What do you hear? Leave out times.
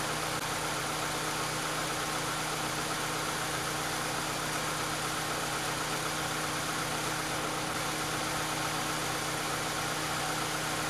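First-generation Honda CR-V engine idling, a steady, even hum.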